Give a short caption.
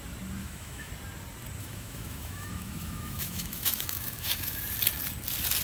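Outdoor ambience: a steady low rumble, like wind on the microphone.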